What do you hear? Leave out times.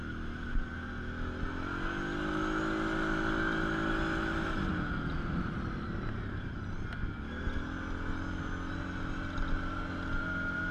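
ATV engine running under throttle.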